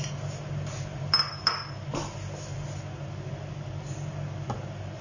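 A kitchen knife being handled at a cutting board: two quick metallic clinks with a brief ring about one and a half seconds in, then a few soft knocks, over a steady low hum.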